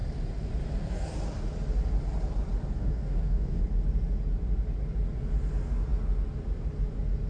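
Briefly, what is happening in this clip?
Car driving on city streets: a steady low rumble of road and engine noise.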